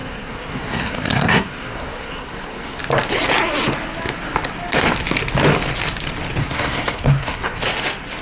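Clear plastic shrink-wrap being cut and pulled off a cardboard product box, crinkling and crackling in irregular bursts, loudest about halfway through.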